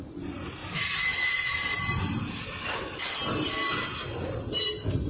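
Double-stack intermodal freight cars passing close by, their wheels rumbling on the rails. Three bursts of high-pitched wheel squeal come through: a long one about half a second in, a shorter one near the middle, and a brief one near the end.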